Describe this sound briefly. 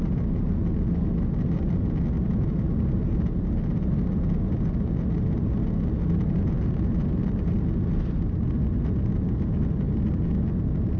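Airbus A330-203's GE CF6-80E1A3 turbofan engines at high thrust, heard inside the cabin as a steady, loud, low roar during the takeoff climb.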